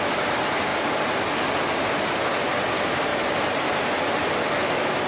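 Locomotive at the head of a passenger train, running with a steady, even rushing hum and a couple of faint constant tones, with no change in level.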